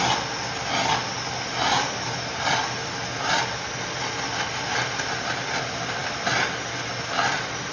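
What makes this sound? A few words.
butane torch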